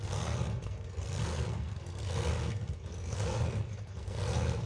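Engine of a modified pulling truck running loud, revving up and down about once a second.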